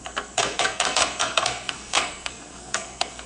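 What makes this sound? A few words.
PC parts handling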